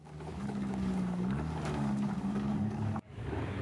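Banger race car engines running on the track, the engine note dipping and rising again about one and a half seconds in. The sound breaks off for an instant about three seconds in and comes straight back.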